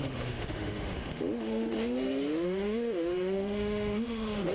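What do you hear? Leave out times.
Kawasaki KX85 two-stroke single-cylinder engine racing hard, its pitch climbing and dropping again and again as the throttle is opened and shut through the track's straights and turns.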